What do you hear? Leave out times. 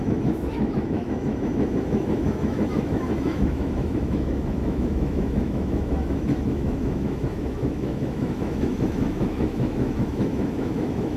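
R44 subway car running on the rails, a steady heavy rumble of wheels and running gear with no break, heard from aboard the car.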